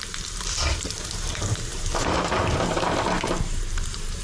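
Mustard seeds, curry leaves and dried red chillies sizzling in hot oil in a small pan: a South Indian tempering (tadka) before it is poured into the curry. The sizzle is steady and swells louder for a stretch in the middle.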